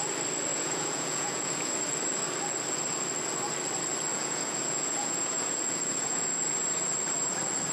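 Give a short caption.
A steady, high-pitched insect drone over a soft background hiss.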